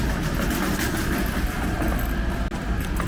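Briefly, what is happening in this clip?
Traffic noise on a wet city street: a steady rumble of vehicles and tyre hiss, with scattered short sharp taps.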